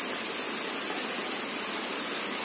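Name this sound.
ambient noise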